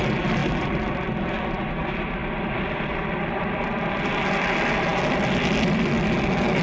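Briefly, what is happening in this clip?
Jet noise from the twin Pratt & Whitney F119 turbofans of an F-22 Raptor making a high-speed display pass: a steady, loud, rushing engine sound.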